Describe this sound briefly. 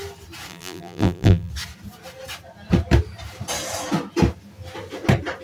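Hands working bread-roll dough on a floured wooden tabletop: several irregular dull thumps and knocks as the dough is pressed, rolled and set down.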